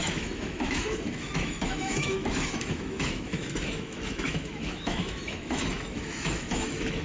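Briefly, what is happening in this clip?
Passenger coaches of an express train rolling past as it pulls out, wheels clacking irregularly over rail joints over a continuous rumble.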